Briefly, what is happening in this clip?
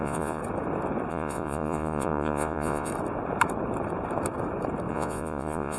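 Bicycle rolling on asphalt: steady noise of tyres and moving air on a bike-mounted camera's microphone.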